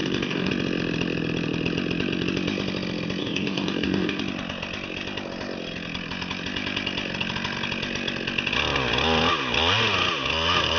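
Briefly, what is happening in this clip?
Stihl MS 362 two-stroke chainsaw cutting pine.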